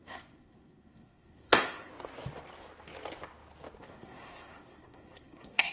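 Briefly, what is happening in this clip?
Canvas roll-up tool bag being handled and strapped up, with faint rustling of fabric and webbing.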